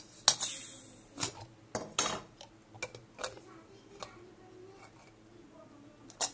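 Metal clinks, clanks and scrapes of a pressure cooker's aluminium lid being twisted loose and lifted off the pot. The clinks come in an irregular string, with a short scraping hiss about half a second in and two loud clanks near the end.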